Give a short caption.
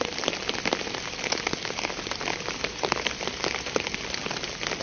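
Steady rain with many distinct drop hits.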